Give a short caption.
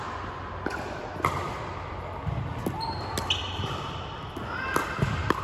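Pickleball rally: sharp, irregularly spaced pops of paddles striking a plastic ball and the ball bouncing on a hardwood court, with short high squeaks of sneakers on the floor, in a large gym.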